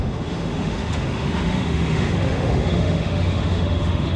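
Steady low engine rumble, growing a little louder about two seconds in.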